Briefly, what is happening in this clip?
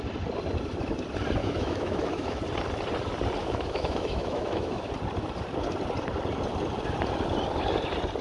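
Motorcycle taxi ride heard from the pillion, with wind rushing on the microphone and the bike's engine and road noise.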